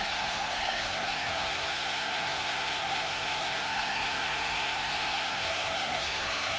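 Brushless motors and 3-inch Gemfan Flash props of a small FPV quadcopter, heard through its onboard RunCam camera, whining steadily in cruise, several close pitches from motors spinning at slightly different speeds. The pitch dips and wavers near the end as the throttle is eased.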